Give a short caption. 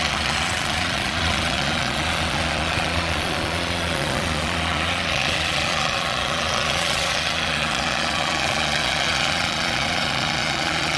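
John Deere farm tractor's engine running steadily under load as it pulls a weight-transfer sled.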